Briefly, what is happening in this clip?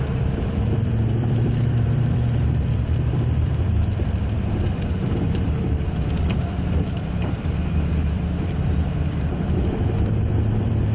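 Car driving on a dirt road, heard from inside the cabin: the engine runs steadily with its pitch drifting up and down, over tyre and road noise, with a few sharp ticks.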